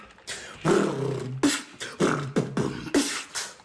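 Beatboxing: rhythmic mouth percussion, with sharp hissing snare-like hits about every half second and a low hummed tone between them.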